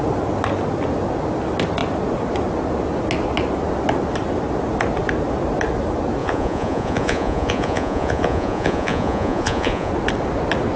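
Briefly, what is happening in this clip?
Woodpecker pecking at wood.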